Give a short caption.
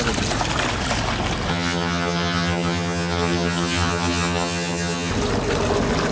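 Water pouring steadily from a pipe with a valve into a full concrete water trough, splashing onto the water's surface.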